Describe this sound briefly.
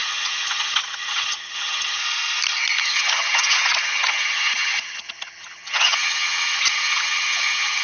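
Light clicks and taps of hands working screen mesh into a wooden frame, over a steady hiss.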